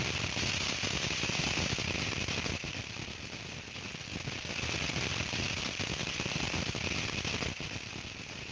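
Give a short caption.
Ground fireworks fountains crackling and hissing densely as they spray sparks.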